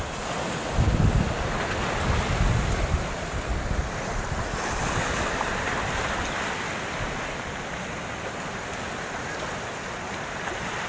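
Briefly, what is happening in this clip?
Floodwater and waves washing steadily through a breached embankment.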